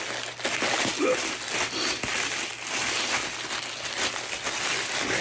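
Plastic packaging crinkling and rustling: a plastic mailer bag and the clear plastic bag around a jacket are pulled open and handled, with many sharp crackles throughout.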